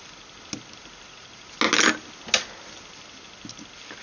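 Small metallic clicks and clinks of tweezers and lock pins being handled and set down on a pin tray. There is a sharp cluster of clinks about two seconds in, another clink half a second later, and a few faint ticks.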